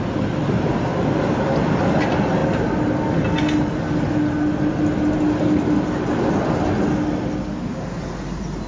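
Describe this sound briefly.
A tram rolls past close by on a curved track at low speed: wheels rumbling on the rail under a steady hum.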